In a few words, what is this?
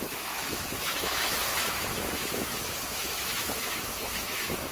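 surf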